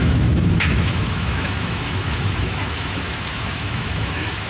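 Torrential rain pouring down steadily on a flooded street, with the low rumble of a thunderclap dying away over the first second. A single sharp tap about a second in.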